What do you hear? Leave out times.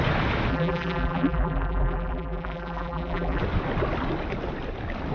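Wind buffeting the microphone with a steady low rumble, over choppy sea water splashing against a kayak.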